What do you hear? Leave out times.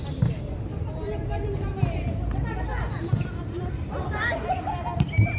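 Volleyball being played on a hard outdoor court: a string of sharp slaps of hands striking the ball and the ball hitting the ground, spread through the rally, with players' voices calling and a few short high tones.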